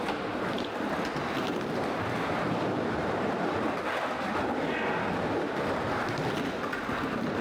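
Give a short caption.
Skateboard wheels rolling and carving around a wooden bowl in a continuous rumble, broken by a few sharp knocks.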